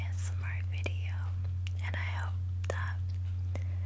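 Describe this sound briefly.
A woman whispering softly, with a few small clicks between phrases, over a loud, steady low hum that runs under everything.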